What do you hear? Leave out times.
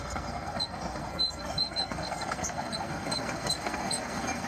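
Crawler bulldozer's diesel engine running under load as it pushes soil.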